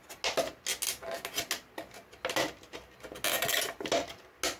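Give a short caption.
Thin clear plastic of a cut soda bottle crinkling and clicking irregularly as it is handled and trimmed with a scalpel, with a couple of dull knocks.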